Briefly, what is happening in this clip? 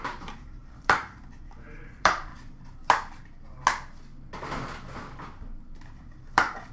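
Sports-card boxes and wrapped packs being handled.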